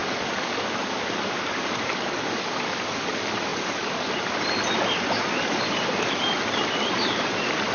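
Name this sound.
river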